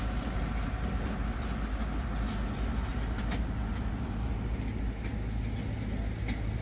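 A motor vehicle engine running steadily with a low rumble, with a few faint clicks over it.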